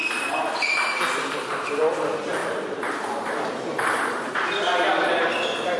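Table tennis rally: the celluloid-type ball ticking sharply off the bats and table in quick succession, with voices in a large hall behind.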